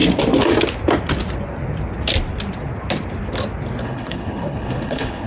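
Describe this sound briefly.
Metal tent poles clicking and knocking as their sections are fitted together, in an irregular run of sharp clicks.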